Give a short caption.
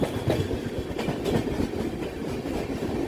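Indian Railways passenger train running past close by on the next track: a steady rumble and clatter of wheels on rails.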